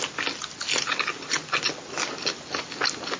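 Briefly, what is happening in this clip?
A person chewing and crunching crisp food close to the microphone.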